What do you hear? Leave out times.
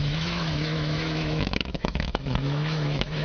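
Rally car driven hard on a gravel stage.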